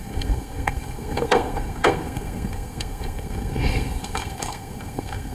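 Small metallic clicks and ticks of a screwdriver working the terminal screw of a Square D QO breaker, with two sharper clicks about half a second apart.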